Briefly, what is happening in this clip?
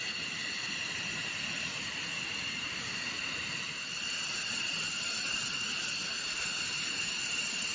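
F-15E Strike Eagle's twin jet engines: a high-pitched turbine whine with several steady tones while the jet taxis.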